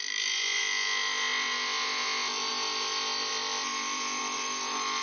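Electric bench-grinder motor spinning a coarse 24-grit sanding disc, with a wooden sheath half pressed against it: a loud, steady sanding hiss over the motor's hum. The sanding sets in almost at once and stops abruptly near the end as the wood is lifted off, while the motor keeps humming. The coarse grit is cutting out the blade recess in the wood.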